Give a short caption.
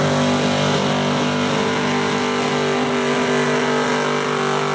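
Gas engine of a Dodge pickup at full throttle pulling a weight-transfer sled.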